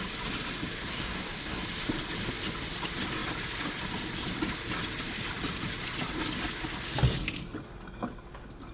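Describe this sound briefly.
Kitchen tap water running into a stainless steel sink over yu choy being rinsed. Several short bursts of splashing come first.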